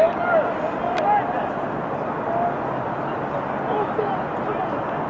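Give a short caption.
Distant shouts and calls from rugby players and sideline spectators over a steady outdoor background noise.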